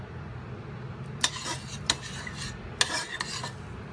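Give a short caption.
Metal spoon stirring a thick sauce in a stainless steel pot, clinking and scraping against the pot's sides in several short clusters, over a low steady hum.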